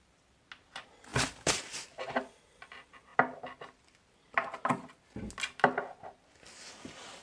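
Two small plastic-cased RC servos, a Futaba S9451 and a Sanwa ERG WX, being handled and set down on a wooden tabletop: a run of clicks, knocks and light clatter. A brief soft rustle follows near the end.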